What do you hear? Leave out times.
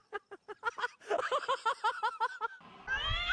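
A cat yowling: a wavering, warbling call.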